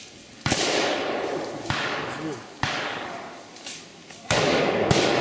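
Blank-fire rifle shots at a WWII reenactment battle: five sharp cracks at uneven spacing over about five seconds, each trailing off in a long echo.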